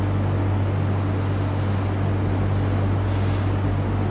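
A steady low hum with a constant hiss of background noise, and one short, soft high hiss about three seconds in.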